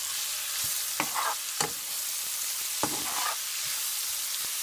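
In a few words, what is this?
frying vegetables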